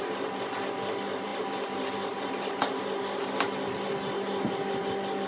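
Two sharp metal clinks, about three-quarters of a second apart, as steel ball bearings and washers are handled and slid onto a bolt, over a steady mechanical hum.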